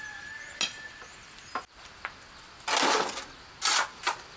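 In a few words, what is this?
scraping and clinking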